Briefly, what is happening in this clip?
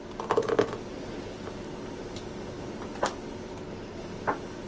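Metal ladle and spoon clinking against a stainless-steel pot and glass cups while rice pudding is ladled out and stirred.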